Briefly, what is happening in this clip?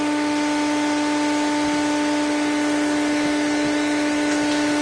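Vacuum cleaner motor running steadily with a steady whine, drawing air through a long extension tube held at a yellow jacket nest entrance.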